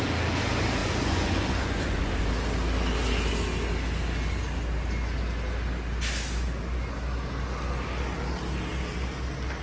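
Road traffic with a bus passing close by: a deep, steady rumble, and a short hiss about two-thirds of the way through.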